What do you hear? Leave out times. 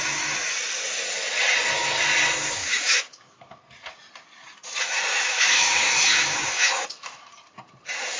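Airbrush spraying paint.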